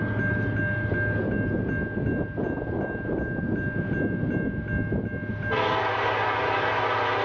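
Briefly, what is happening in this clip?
Approaching freight locomotive.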